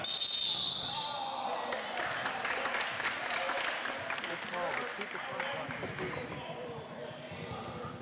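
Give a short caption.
Basketball being dribbled and bounced on a hardwood gym floor during play, with players' and spectators' voices echoing through the gym.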